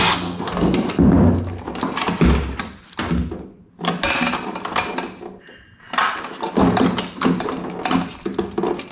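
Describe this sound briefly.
Parts being stripped out of a PTAC air conditioner's sheet-metal control box: repeated knocks, thunks and clatter of metal, wiring and components being pulled and handled. A cordless drill-driver runs in short spells between them.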